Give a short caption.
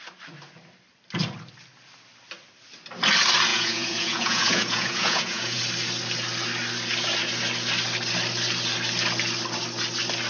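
Hands scrubbing a wet, lathered standard poodle coat: irregular wet rubbing and scuffing.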